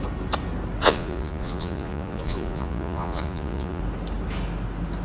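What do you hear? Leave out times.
Toddler slurping spaghetti strands and chewing: a series of short mouth smacks and slurps at irregular intervals.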